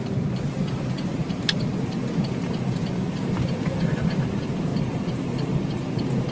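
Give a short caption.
Steady low road and engine noise inside a car driving slowly on a snow-covered road.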